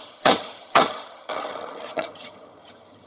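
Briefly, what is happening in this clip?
Hammer striking the timber roof frame: a couple of lighter taps.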